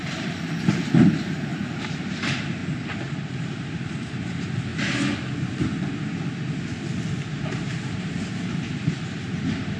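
City street noise: a steady low rumble of vehicle engines and traffic, with a few brief knocks and clicks. The loudest is a thump about a second in, and there is a short hiss about five seconds in.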